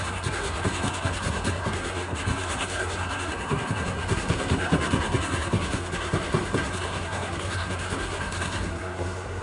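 Colored pencil rubbing back and forth on paper in quick, faint strokes, blending the color in. The strokes stop shortly before the end, over a steady low hum.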